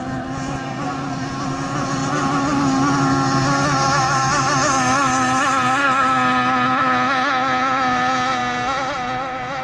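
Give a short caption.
Methanol-fuelled outboard motor of a racing hydroplane running flat out as the boat passes.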